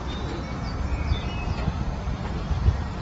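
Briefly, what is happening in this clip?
Outdoor ambience.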